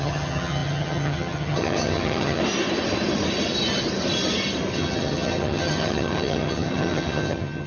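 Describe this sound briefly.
Union Pacific freight train's diesel locomotives rumbling past and sounding a multi-tone air horn in two long blasts.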